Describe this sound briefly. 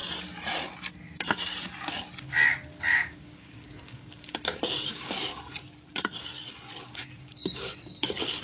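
A perforated metal spoon stirs and scrapes a thick, crumbly milk-and-sugar mixture around an aluminium pot in irregular strokes, with light metallic clinks against the pot. The mixture is being stirred dry as the water from the added sugar cooks off.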